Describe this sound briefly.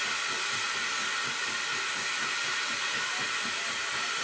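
Narrow-gauge steam locomotive's whistle.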